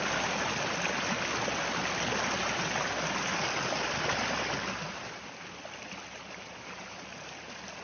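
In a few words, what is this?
water stream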